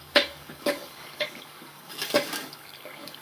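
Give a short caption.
Wire-mesh skimmer clinking and scraping against an aluminium kadai as fried samosas are scooped out of hot oil.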